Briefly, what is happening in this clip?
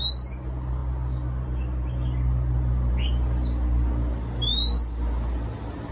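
Caged oriental magpie-robin singing.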